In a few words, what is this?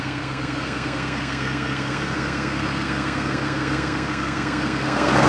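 tractor engine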